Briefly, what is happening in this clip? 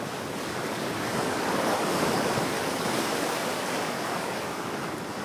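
Ocean surf.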